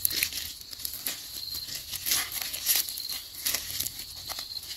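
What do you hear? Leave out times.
Hands snapping and tearing off the stems of leafy vegetables, with leaves rustling: a string of small, irregular snaps.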